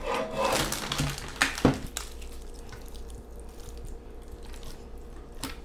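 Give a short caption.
Hands stretching and working a sticky transparent slime, with small wet clicks and squelches.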